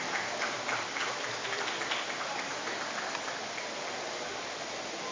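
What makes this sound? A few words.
applause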